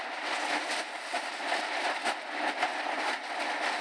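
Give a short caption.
Ear corn clattering down a sheet-metal chute onto a running chain-and-flight conveyor, a dense steady rattle of cobs and chain, with a couple of sharper knocks.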